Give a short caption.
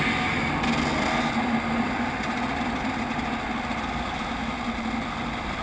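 Two-stroke Husqvarna enduro dirt bike engine, heard from on board.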